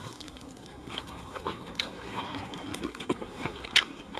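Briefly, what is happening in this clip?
Close-miked eating of sauce-covered fried chicken drumsticks: biting, tearing and chewing, with frequent sharp mouth clicks and smacks throughout.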